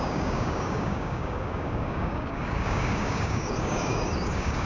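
Airflow buffeting the camera's microphone on a paraglider in flight: a loud, steady rush of wind, with faint thin whistles gliding up and down in pitch.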